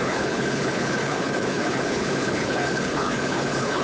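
Steady drone inside a motor coach's cabin from the engine and ventilation, with a thin high whine running through it.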